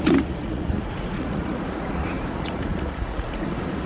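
Steady rush of wind and rain on the microphone, with one sharp knock about a third of a second in.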